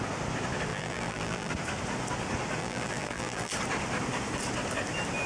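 A dog panting steadily, with a sharp click a little under three and a half seconds in.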